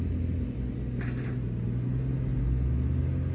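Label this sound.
dump truck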